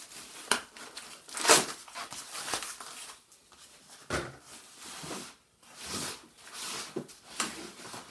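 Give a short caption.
Plastic packaging wrap crinkling and tearing in irregular rustles as it is cut open with a knife and pulled off a boxed bow.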